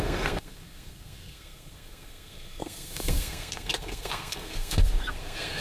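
Low, even background with a few short clicks and knocks scattered through the second half, the loudest a sharp knock about five seconds in.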